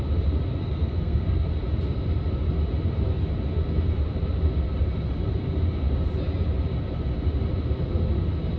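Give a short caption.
Electric commuter train running along the line, heard from inside the train: a steady low rumble of wheels on rails.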